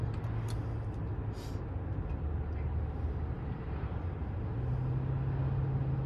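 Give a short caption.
2008 Lincoln Town Car's 4.6-litre V8 heard from inside the cabin under acceleration, over steady tyre and road noise.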